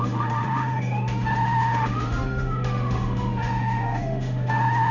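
Police car siren sounding a pulsing tone in short on-and-off bursts, with one slow wail that rises and then falls through the middle. A steady low drone runs beneath it.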